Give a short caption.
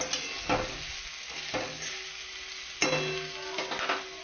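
Chicken and green chillies sizzling in a steel kadai while a spoon stirs and scrapes around the pan, with repeated sharp metal clinks and knocks, some ringing briefly.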